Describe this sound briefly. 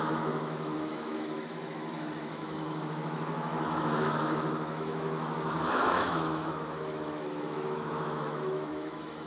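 Vintage Hoover Decade 800 upright vacuum running steadily on carpet, picking up shredded paper.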